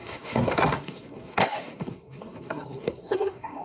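Cardboard box flaps being pulled open and handled, rubbing and scraping, with a sharp knock about one and a half seconds in.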